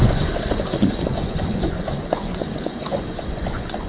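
Wind rumbling on the microphone, fading slightly, with a few faint clicks and knocks.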